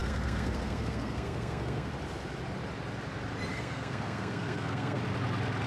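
Car engines running as vehicles pull up and stop: a UAZ police jeep, then a Lada Zhiguli sedan. The rumble grows louder toward the end.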